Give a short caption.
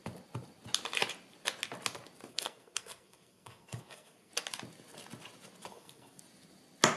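Kraft paper and cardboard rustling and crinkling as hands fold and press a small accordion-fold paper booklet, with scattered sharp taps and clicks.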